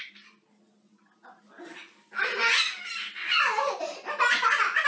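A young child's high-pitched squealing and laughing: a short cry right at the start, a pause of about two seconds, then a longer run of squeals that slide down in pitch.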